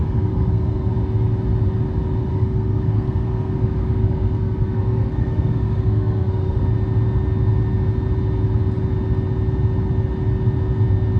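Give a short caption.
Cabin noise of a Boeing 737-800 climbing after takeoff: its CFM56 engines make a steady low rumble, with a constant hum and fainter higher tones over it.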